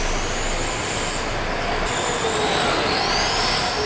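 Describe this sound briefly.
The brushless motor (XK3650 3200kV, running sensorless) of a 1/10-scale Blaze D2 RC car whines in repeated rising sweeps as it accelerates, over a hiss of its rubber tyres on concrete.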